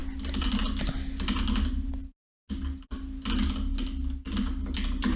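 Typing on a computer keyboard: clusters of rapid key clicks over a steady low hum. The sound cuts out completely for a moment a little over one and a half seconds in.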